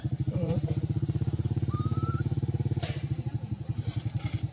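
A small engine idles steadily with a fast, even throb. A baby macaque gives one short rising coo about two seconds in, and there is a sharp click about a second later.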